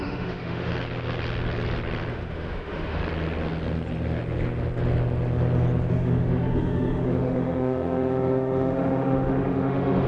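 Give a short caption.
Propeller-driven piston engines of aerobatic biplanes (Pitts S1 Special, Ultimate 10-300, Christen Eagle II) running together overhead, their pitches sliding up and down as the planes manoeuvre.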